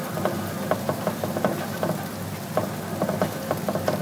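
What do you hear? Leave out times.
Plastic hamster wheel turning with two Roborovski dwarf hamsters running in it.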